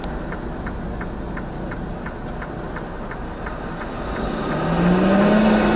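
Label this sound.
truck engine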